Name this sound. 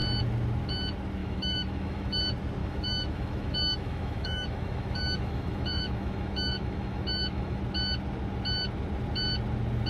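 warning buzzer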